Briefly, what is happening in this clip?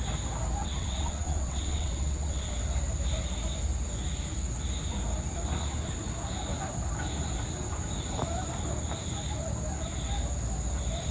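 Insects calling in chorus.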